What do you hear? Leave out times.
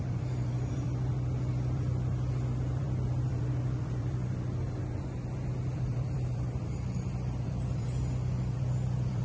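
Steady low machine drone with an even rushing noise over it, unchanging throughout, like a motor running nearby.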